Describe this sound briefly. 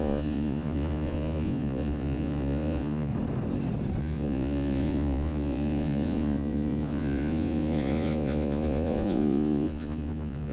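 Motorcycle engine heard from the rider's own bike, accelerating hard.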